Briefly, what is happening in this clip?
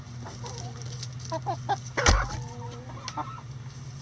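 A flock of backyard hens clucking in short, scattered calls.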